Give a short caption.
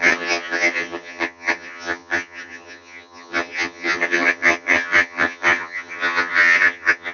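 A flock of ducks quacking over one another as they crowd in to be hand-fed.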